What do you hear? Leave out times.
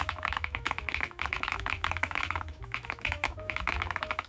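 Steady, fast typing on an EPOMAKER TH40 40% gasket-mounted mechanical keyboard with Wisteria switches: a dense, continuous stream of key clacks. No ringing from inside the case is heard, as the reviewer judges it.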